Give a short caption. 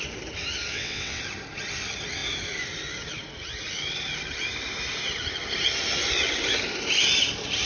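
Brushless electric motor of an MST FXX-S RC drift car whining, its pitch rising and falling again and again with the throttle, over a hiss from its hard drift tyres sliding on asphalt.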